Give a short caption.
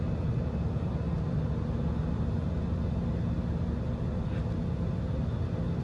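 Steady cabin noise of an Airbus A320-200 in its climb: jet engines and rushing airflow heard from a seat over the wing, a loud even rumble with a low hum that holds one pitch.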